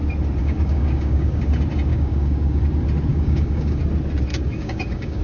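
Heavy truck on the move: a steady low rumble of its engine and road noise.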